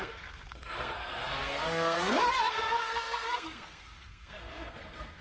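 Electric motor of a homemade RC V-hull speedboat whining at full throttle. Its pitch climbs steeply about two seconds in, holds high for about a second, then falls away as the throttle comes off.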